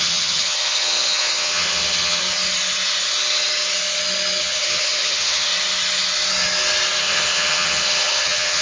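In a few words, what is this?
angle grinder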